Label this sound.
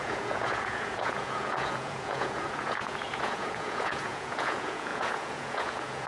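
footsteps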